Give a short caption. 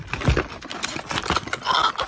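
Cardboard and plastic window-box packaging of diecast model cars being handled: rustling and scraping with a steady run of small clicks and taps.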